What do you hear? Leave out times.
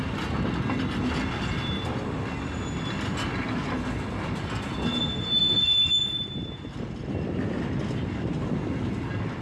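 Empty timber stake wagons rolling past close by: steel wheels rumbling and clattering over the rail joints, with short high wheel squeals.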